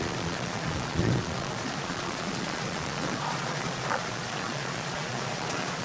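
Heavy rain falling in a steady, dense hiss on water, pavement and the boat, with a brief low rumble about a second in.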